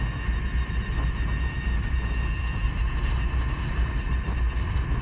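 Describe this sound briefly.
2016 Energica Eva electric motorcycle underway: a steady wind rumble on the handlebar-mounted microphone, with the thin high whine of the electric drivetrain rising and falling slightly as road speed changes.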